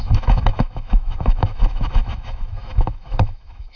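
Hurried footsteps on leafy woodland ground, with the knocks and rubbing of a chest-strapped camera jolting at each stride; a few sharper knocks stand out, the loudest near the end.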